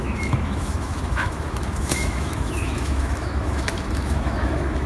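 A few sharp clicks and knocks of twigs snapping and shoes on bark as a man climbs along a leaning spruce trunk, over a low steady rumble.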